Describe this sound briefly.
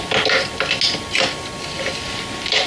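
Socket ratchet clicking in short, irregular runs with sharp metal ticks as the oil drain plug is screwed back into the engine case.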